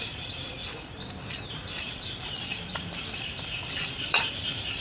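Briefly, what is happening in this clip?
A large knife cutting into a raw chicken leg on a wooden chopping board.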